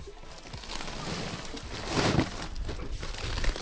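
Plastic ice bag crinkling and ice crunching as the bag is lifted off the catch, with a louder rustle about two seconds in.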